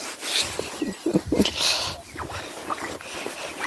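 Sheep nuzzling right up against the phone: wool and muzzles rubbing on the microphone as rough handling noise, with a brief sniff-like hiss and a few short, low vocal sounds about one and a half seconds in.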